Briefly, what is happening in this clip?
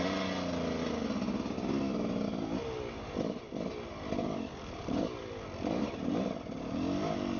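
Enduro dirt bike engine heard from on the bike, revving up and down over and over as the throttle is opened and closed on a rough trail, with a few short knocks in between.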